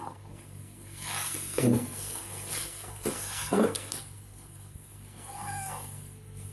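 Pet cat meowing a few times in a low, rough voice that sounds sick, though the cat is well. The two loudest meows come about two seconds apart, and a fainter one follows near the end.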